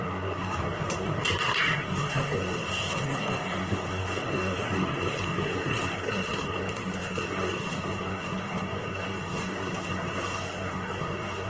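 A few sharp clinks of a utensil against dishware about one and a half seconds in, over a steady low hum.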